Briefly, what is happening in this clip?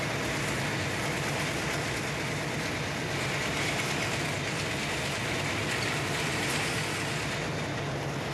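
Diesel locomotive running under way, heard from inside the cab: a loud, steady mix of engine drone and wheels on the rails, with a strong low hum.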